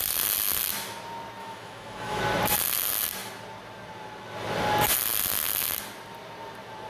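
MIG welder laying three short tack welds, each a burst of about a second with pauses between: bridging a gap in steel tube by stacking tacks and letting each puddle freeze before the next.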